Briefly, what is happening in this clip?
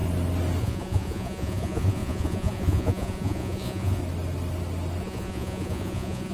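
Steady, loud drone of a small propeller aircraft's engine and propeller, heard from inside the passenger cabin in flight, with a deep hum underneath that does not change.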